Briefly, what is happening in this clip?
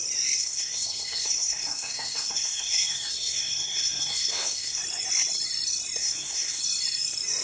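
Night insect chorus: crickets trilling in steady, repeating high-pitched pulses.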